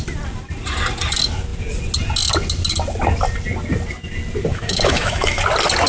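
Sea water sloshing and lapping against a small boat's hull in irregular splashes, over a steady low rumble, with scattered small clicks and knocks.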